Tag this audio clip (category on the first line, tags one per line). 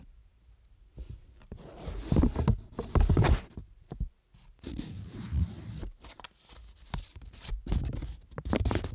Sound effects > Objects / House appliances
bill
H5
note
XY
Zoom-H5